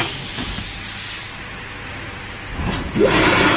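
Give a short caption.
A motorcycle rim spinning-forming machine running as its rollers shape a steel rim.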